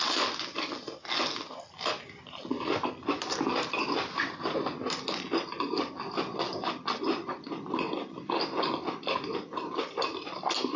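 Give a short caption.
Close-miked chewing and crunching of a deep-fried croquette with a crisp breadcrumb crust, in a continuous run of small crackly bites and chews.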